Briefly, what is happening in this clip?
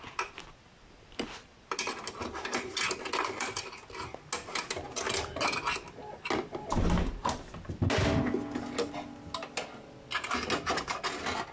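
Hands working inside a Dell OptiPlex 790's sheet-metal case, rattling and scraping metal and plastic parts while a cable is fed through the chassis: a string of small clicks and clatters.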